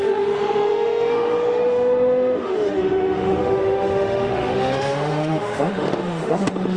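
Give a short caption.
A Nissan Group C prototype's engine fades away as the car drives off.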